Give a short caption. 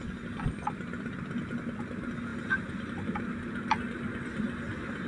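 A steady low engine hum with a faint hiss over it, and scattered light ticks throughout.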